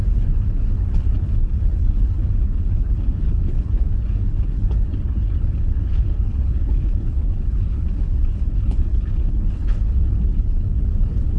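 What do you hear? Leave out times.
Steady low rumble of road vehicles running, heaviest in the bass.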